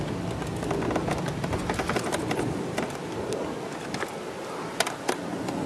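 Small irregular clicks and taps of wire connectors and plastic being handled as wiring is pushed into a scooter's plastic nose housing, with two sharper clicks near the end.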